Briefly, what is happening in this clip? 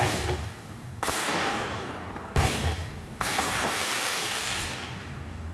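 Black Cat Neon Cowboy 126-shot consumer fireworks cake firing.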